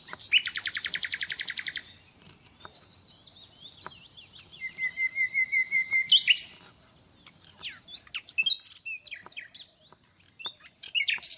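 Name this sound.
songbird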